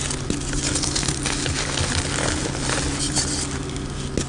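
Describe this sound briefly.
Hands squeezing and crumbling soft reformed blocks of pasted gym chalk with glitter, pressing them into loose chalk powder: crunching and crackling with scattered sharp crackles, over a steady low hum.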